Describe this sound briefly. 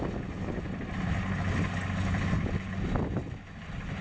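Kubota DC-70 Plus combine harvester's diesel engine running steadily with a low hum while the machine cuts and threshes rice, with wind noise on the microphone.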